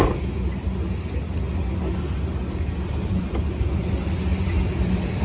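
A pickup's hard tonneau cover shut over the bed with one thud right at the start, then a couple of faint clicks over a steady low rumble.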